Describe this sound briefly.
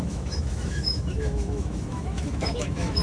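A small narrow-gauge steam train running, heard from the coach just behind the locomotive: a steady low rumble with scattered clicks of the wheels on the track.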